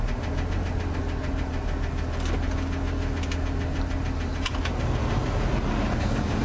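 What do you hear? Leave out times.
1993 Ford F-150's engine idling steadily inside the cab, with the heater blower fan running, and a few sharp clicks as the dashboard climate-control knobs are turned.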